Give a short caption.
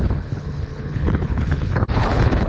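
Heavy wind buffeting on the microphone as a center-console fishing boat runs at speed over calm sea, with the rush of water and the boat's engine beneath.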